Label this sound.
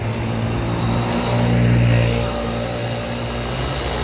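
road traffic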